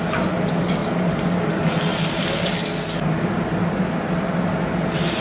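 Chopped garlic and cumin seeds frying in hot oil in a steel wok: a steady sizzling hiss.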